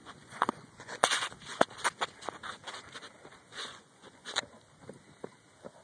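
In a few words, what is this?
footsteps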